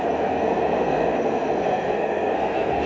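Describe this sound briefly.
R68 subway car running along the track, heard from inside the car: a steady rumble of wheels on rail, with a faint high steady tone above it.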